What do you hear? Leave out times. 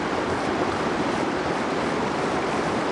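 Whitewater rapid rushing loudly and steadily, an even churn of broken water with no let-up.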